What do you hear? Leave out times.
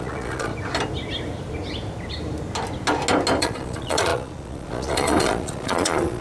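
New steel brake line tubing clinking and rattling against a 1969 VW Beetle's bare metal floor pan as it is laid along the tunnel and fitted, in a few short bursts over a steady low hum.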